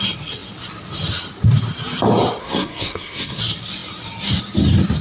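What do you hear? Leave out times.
Wooden rolling pin rolling out dough on a hard countertop: faint rubbing, scraping strokes, with a few soft knocks as the pin presses or touches down.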